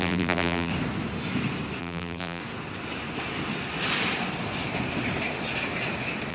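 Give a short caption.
Heavy trucks driving past.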